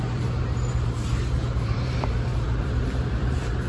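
A steady low hum with a faint even rumble under it, the background room tone of a large store. No distinct events stand out.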